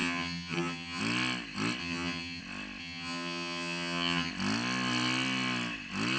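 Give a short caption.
2016 Yamaha YZ450FX single-cylinder four-stroke engine on a tracked snow bike, revving up and down in quick throttle bursts as it is ridden through deep powder.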